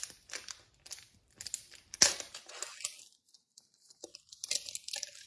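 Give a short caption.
Pokémon trading cards and their packaging being handled: irregular rustling, crinkling and small taps.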